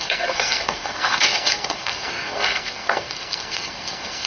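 Paperback book being handled, closed and lifted off paper sheets: soft paper rustling with a few light clicks and knocks, the sharpest about one and a half seconds in.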